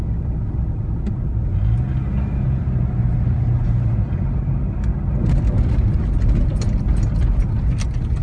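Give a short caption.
Car engine and road noise heard from inside the cabin while driving slowly: a steady low rumble with an engine hum that shifts in pitch now and then.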